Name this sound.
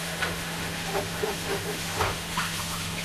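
water tap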